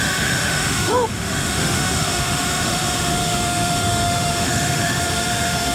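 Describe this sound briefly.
Sur-Ron electric dirt bike at about 60 mph: heavy wind rush over the microphone with a steady high electric-motor whine on top.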